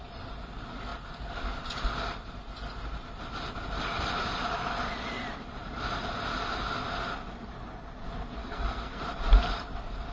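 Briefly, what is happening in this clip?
Ride noise from a camera mounted on a moving bicycle: wind buffeting the microphone and tyres humming on the road, with traffic nearby, swelling and fading several times.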